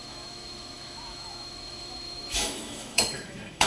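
Household vacuum cleaner humming steadily with a faint high whine that stops after about three and a half seconds, broken by three sharp clunks as the machine and hose are handled, the loudest near the end.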